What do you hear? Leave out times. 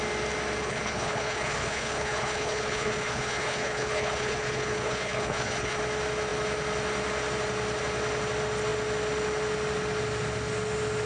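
Cummins ISC inline-six diesel engine of a bucket truck running steadily, driving the hydraulics as the aerial boom is operated, with a steady whine held over the engine's rumble.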